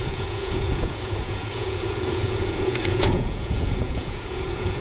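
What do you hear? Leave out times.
Wind buffeting the microphone and road traffic noise during a road bike ride.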